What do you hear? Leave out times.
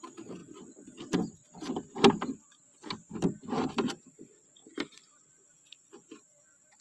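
Handling noise as a hanging jerrycan of sugar-palm sap is taken down at the tapping point: irregular knocks, scrapes and rustling in two spells.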